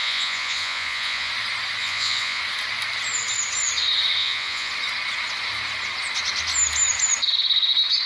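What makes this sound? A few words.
songbird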